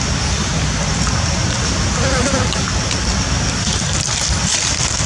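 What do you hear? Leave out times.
Steady high-pitched drone of forest insects over a low rumble.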